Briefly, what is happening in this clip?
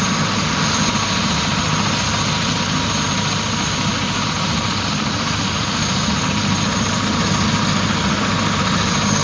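Airbus AS350 Squirrel helicopter running on the ground at idle, with a steady turbine whine over rotor noise.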